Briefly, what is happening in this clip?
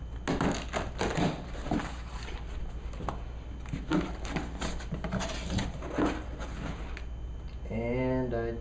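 Cardboard shipping box being opened by hand: packing tape slit with a box cutter and the flaps pulled open and folded back, giving irregular rustles, scrapes and dull thunks of cardboard.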